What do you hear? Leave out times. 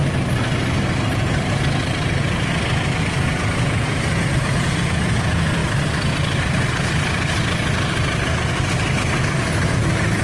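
Diesel-electric locomotive hauling a passenger train and approaching at low speed, its engine running with a steady low drone that grows louder as it nears.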